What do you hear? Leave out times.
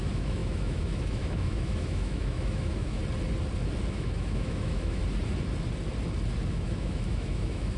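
Steady road noise inside a car cruising on a rain-soaked expressway: a low, even rumble of tyres and wind with a hiss of wet spray.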